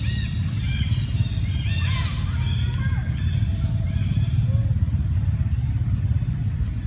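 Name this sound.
monkey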